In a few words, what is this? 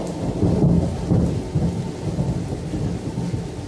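thunderstorm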